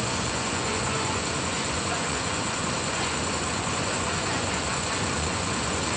the AC unit flapping and grinding over a small patch marked off for the smokers
14 September, 18:43